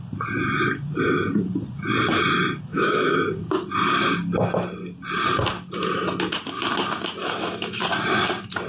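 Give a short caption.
Carbonated lemonade being poured from a bottle into a glass: a long run of short, uneven glugs and splashes with fizzing.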